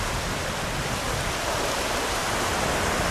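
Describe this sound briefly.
Steady wash of small ocean waves breaking on a flat sandy beach at low tide.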